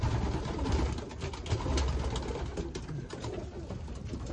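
Homing pigeons cooing softly in their loft, over a low rumble.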